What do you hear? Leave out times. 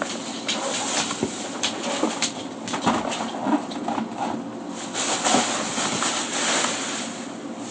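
Soft handling noises of a plastic Play-Doh playset and modelling dough being pulled apart: scattered small clicks and rustles.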